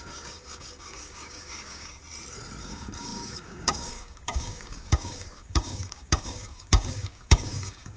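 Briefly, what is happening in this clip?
Wicked Edge guided sharpener's hand-held paddles stroking along the edge of a clamped Japanese carbon-steel knife.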